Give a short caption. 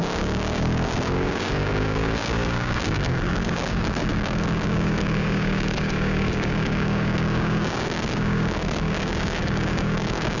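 Ducati Panigale 959's L-twin engine running under load, heard from the bike itself, its pitch stepping with gear changes.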